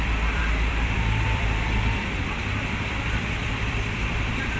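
Diesel engine of a heavy cargo truck running at low revs, a deep steady drone that eases off briefly about two seconds in, over steady background noise.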